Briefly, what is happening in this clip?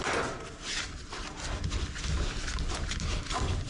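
Screwdriver working the green grounding screw on a clothes dryer's sheet-metal back panel, with clicks and scrapes of the tool and gloved hands against the metal.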